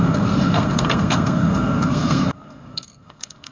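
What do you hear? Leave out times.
Drill press running steadily while a small bit bores through a small metal ball held in a machine vise; the ball was annealed so that it can be drilled.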